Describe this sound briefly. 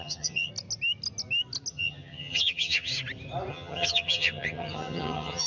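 Oriental magpie-robin (kacer) singing loudly: rising whistled notes.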